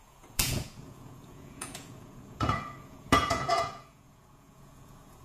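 Metal clanks of an iron kadai being set on a gas stove's burner grate: four knocks about a second apart, the last and loudest ringing briefly.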